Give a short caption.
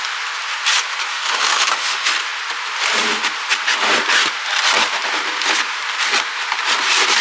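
Irregular scraping and clicking as sections of a metal wood-stove chimney pipe are handled, pulled out and fitted together by gloved hands on snow.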